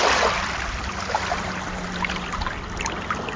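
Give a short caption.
Ocean surf and wind.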